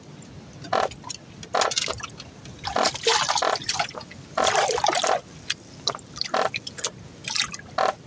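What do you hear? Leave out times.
Small splashes and drips of water against a small outrigger boat, short and irregular.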